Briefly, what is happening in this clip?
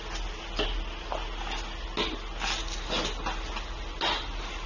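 Plastic 90-degree corner clamps knocking and clacking as they are lifted out of a cardboard box and set down on a wooden tabletop.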